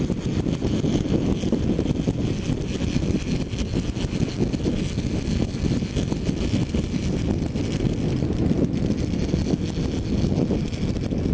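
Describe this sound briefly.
Heavy wind buffeting on a helmet-mounted GoPro's microphone at road speed on a motorcycle, a steady low rumble of noise.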